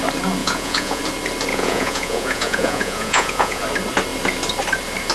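Light, irregular ticking and clicking, about two or three sharp clicks a second.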